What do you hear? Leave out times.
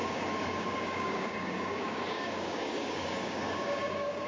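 Great Western Railway Class 800 bi-mode train pulling away and accelerating as its carriages roll past close by, running on its underfloor diesel engines.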